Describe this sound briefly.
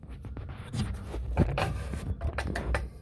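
Terrarium giving off a steady low rumble, described as "roaring", with scattered small clicks and taps from handling as a mealworm is put in for the leopard gecko.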